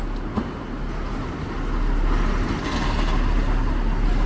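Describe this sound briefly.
Street traffic.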